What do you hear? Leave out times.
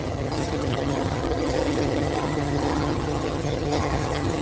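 Steady road traffic and riding noise, with low steady hums running through it.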